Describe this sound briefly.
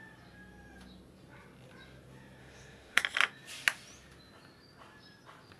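Cleaver chopping raw beef on a wooden board to mince it.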